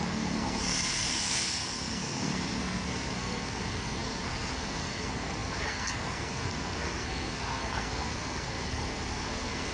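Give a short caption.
Diesel engines of large coaches idling and moving off, a steady low hum under the general noise of the terminal.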